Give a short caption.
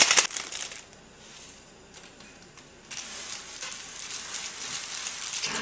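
Plastic instant-ramen seasoning packets crinkling as they are handled and emptied into a pot.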